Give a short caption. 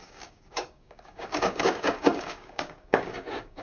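A knife blade prying along the glued end flap of a cardboard soda 12-pack, the paperboard scraping and tearing in short, irregular strokes as the glue seam is peeled apart.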